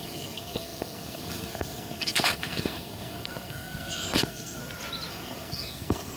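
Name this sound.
outdoor ambience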